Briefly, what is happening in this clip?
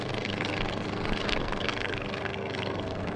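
Light single-engine propeller aircraft flying past, its engine giving a steady drone.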